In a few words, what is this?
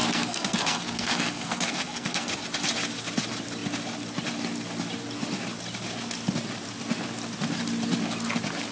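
horse hooves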